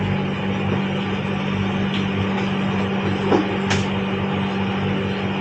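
Pot of traditional sour porridge left boiling on the stove: a steady hiss over a constant low electrical hum, with two light clicks about three and three and a half seconds in.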